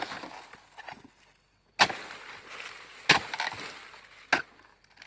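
A dodos, the long-poled chisel used to harvest oil palms, chopping into the stalks at the base of an oil palm crown. There are four sharp strikes, about a second apart after a longer gap, with a second of rustling after the first.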